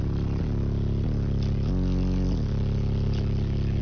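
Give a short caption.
Three Sundown Audio ZV5 15-inch subwoofers in a sixth-order wall playing a rap track's bass line very loudly.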